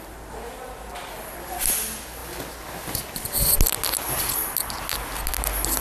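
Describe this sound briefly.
Handling noise from a phone being carried and moved about: rustling with a string of sharp clicks and knocks.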